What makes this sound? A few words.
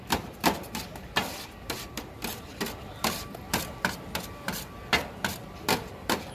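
spatula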